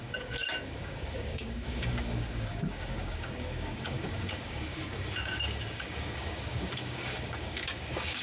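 Scattered metallic clicks and clinks, some briefly ringing, from a ring spanner and bar working the camshaft sprocket bolt at the exposed timing chain of an Opel Corsa D 1.2 engine while the cam timing is being set.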